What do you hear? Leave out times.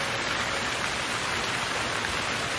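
Steady rain falling on wet pavement, an even hiss.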